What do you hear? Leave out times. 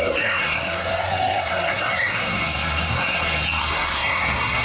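Front-loading garbage truck driving up, its diesel engine rumble growing louder as it nears, with wavering high-pitched squeals over it.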